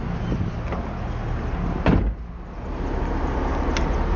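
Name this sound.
traffic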